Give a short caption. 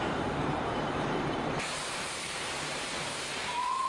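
Steam locomotive hissing loudly as it vents steam.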